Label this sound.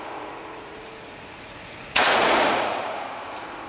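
rifle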